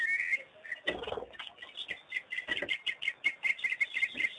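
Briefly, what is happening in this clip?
Birds calling at a waterhole.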